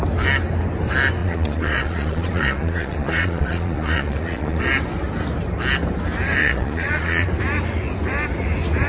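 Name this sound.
duck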